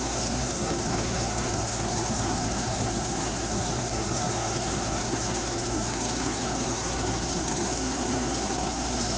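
Tractor-driven wheat thresher running steadily, powered by a Belarus 510 tractor: a constant engine drone under a strong high hiss. The hiss drops away near the end.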